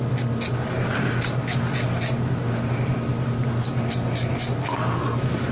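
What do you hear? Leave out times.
Merkur 34C HD double-edge safety razor cutting through lathered stubble: runs of quick, crisp scratching strokes with short pauses between them.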